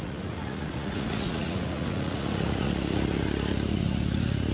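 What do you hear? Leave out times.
A motor vehicle's engine passing by.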